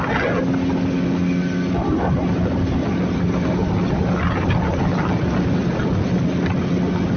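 Engine of a small river boat running steadily under way, a constant hum with the rush of water and wind over it.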